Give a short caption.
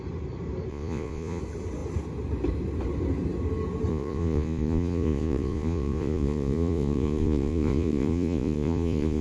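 Nagano Electric Railway electric train running past on the tracks.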